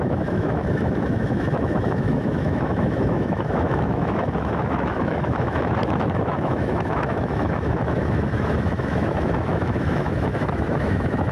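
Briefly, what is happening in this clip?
Wind buffeting the microphone of a moving motorcycle, over the steady running of its engine.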